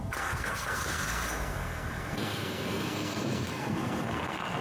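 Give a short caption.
A car door shuts with a knock.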